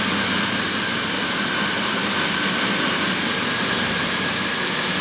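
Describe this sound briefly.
Electric diamond core drill running under load, cutting through a concrete slab with water cooling.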